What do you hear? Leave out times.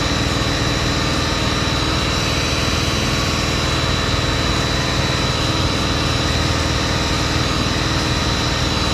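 Handheld orbital sander running steadily as it sands body filler on a bus's corner panel, with a constant high whine.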